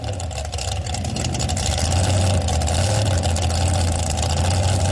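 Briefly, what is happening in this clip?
Open-stack-exhaust engine of a lifted Chevrolet S10 dirt-drag truck, idling loud and being revved up and down several times.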